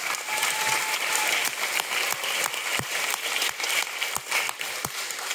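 Audience applauding: many people clapping at once.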